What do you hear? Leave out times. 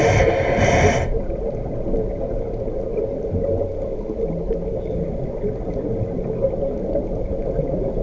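Scuba regulator breathing heard underwater through a camera housing.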